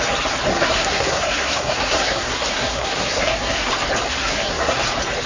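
Panasonic NA-FS160P3X top-load washing machine in its self-cleaning step: the tub and load turning in water, giving a steady churning, swishing water noise with a low rumble underneath.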